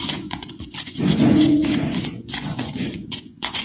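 A spoon stirring and scraping thick screen-printing paint in a plastic bowl, with quick, irregular scrapes and clicks. A brief low drawn-out sound rises over the stirring about one and a half seconds in.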